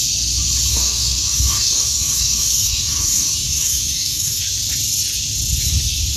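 Steady high-pitched buzz of an outdoor insect chorus, with a low rumble underneath.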